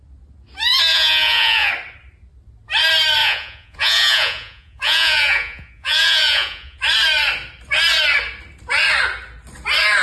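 Kitten meowing over and over: one longer meow, then short meows about once a second.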